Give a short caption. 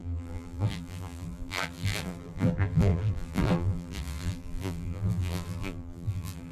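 Scattered knocks, clicks and clunks of a washing machine's door and sheet-metal front panel being handled and fitted.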